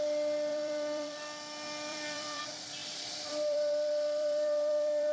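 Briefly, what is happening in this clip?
CNC wood router's spindle running with a steady whine while its bit routes grooves in a wooden panel, over a hissing rush of cutting that swells and fades several times.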